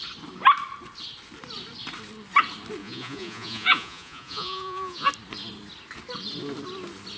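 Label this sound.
puppy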